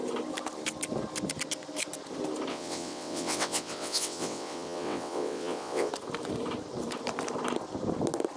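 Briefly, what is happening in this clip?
Trowel scraping and clinking on mortar and stone.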